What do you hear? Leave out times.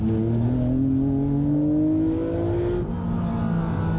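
Acura NSX's mid-mounted V6, heard from inside the cabin while being driven hard.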